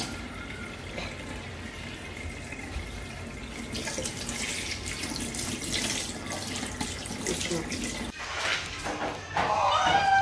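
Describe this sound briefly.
Kitchen tap running into a stainless steel sink with hands being washed under the stream.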